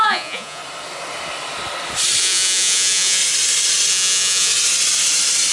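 A woman's short frightened squeal, then a cordless stick vacuum cleaner that jumps suddenly to a loud, steady, high hiss about one and a half seconds in and keeps running, its nozzle held against a cheek.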